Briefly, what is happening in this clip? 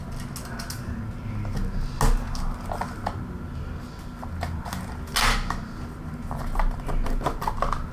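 Hands handling and opening a small cardboard trading-card box: light taps and rustles.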